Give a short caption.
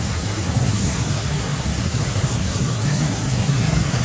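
Steady low rumble of outdoor background noise.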